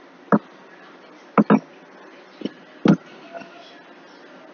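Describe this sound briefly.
Short, sharp clicks of a computer mouse, about six.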